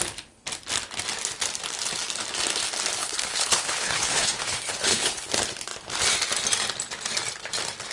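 Clear plastic bag of LEGO pieces crinkling as it is handled and opened, with the loose plastic bricks clicking against each other inside.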